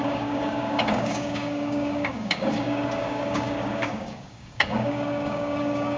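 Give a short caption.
Sliding chalkboard panels moving along their tracks: a steady low drone that starts with a sharp knock.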